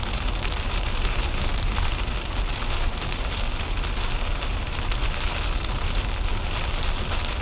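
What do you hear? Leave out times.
Heavy rain falling on a moving car's windshield and roof, heard from inside the cabin, over the steady low rumble and hiss of tyres on a wet highway.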